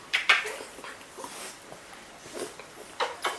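Small dog licking and snuffling at a person's face up close: a handful of short, soft sniffs and licks scattered through the quiet.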